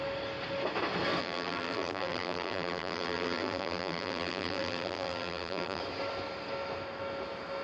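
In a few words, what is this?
level crossing bell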